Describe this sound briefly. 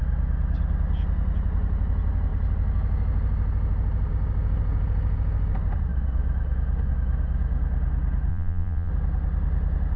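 Harley-Davidson Low Rider S's Milwaukee-Eight V-twin running steadily under way at low road speed.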